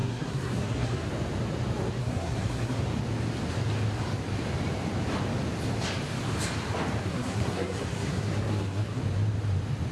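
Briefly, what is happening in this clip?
A steady low rumble, uneven in strength, with a few faint knocks scattered through it.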